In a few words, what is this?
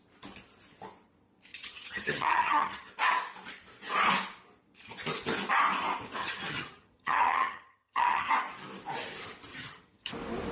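dog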